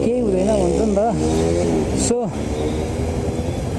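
Motorcycle engine idling with a steady low rumble amid surrounding street traffic, a voice heard over the first second or so. The bike is a Yamaha R15 V3, which has a 155 cc single-cylinder engine.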